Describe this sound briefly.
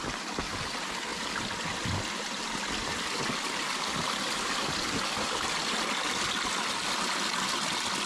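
Small mountain stream running over rocks, a steady rush and trickle of water.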